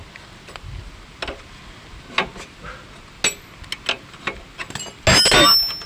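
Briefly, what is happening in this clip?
Scattered light metal clicks and clinks of ring spanners working a motorcycle's 22 mm rear axle nut.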